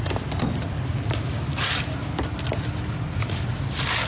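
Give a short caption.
Cleaver slicing open crusty Vietnamese baguettes on a wooden chopping block.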